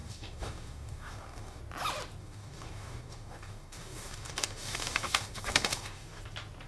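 Zipper of a fabric backpack being pulled open, with a quick run of ticking rasps in the second half.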